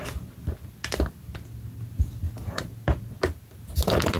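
Scattered light clicks and taps, with a brief rustle about four seconds in.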